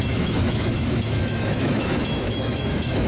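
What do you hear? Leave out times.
Intermodal freight train rolling past: a steady rumble and rattle of steel wheels on rail as double-stack container cars and trailer-carrying flatcars go by.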